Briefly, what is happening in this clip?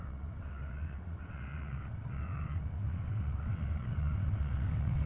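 Jet airliner taking off at full thrust.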